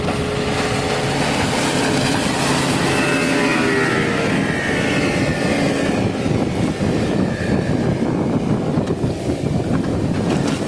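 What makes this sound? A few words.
outboard motor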